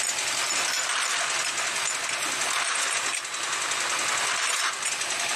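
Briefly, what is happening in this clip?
Automatic vial filling and crimping machine running: a dense, continuous clatter of glass vials knocking against each other and the rotary feed table, over the machine's rattling mechanism.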